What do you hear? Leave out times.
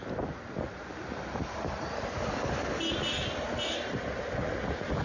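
Road traffic noise heard from a moving bicycle: a motor vehicle approaching and passing close by.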